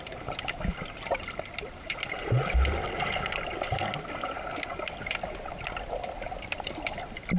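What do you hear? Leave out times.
Seawater sloshing and bubbling against a camera held at and just below the surface, muffled, with scattered small clicks and low thuds.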